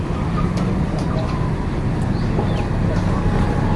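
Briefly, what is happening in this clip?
Street ambience of motorbike traffic: a steady low engine hum.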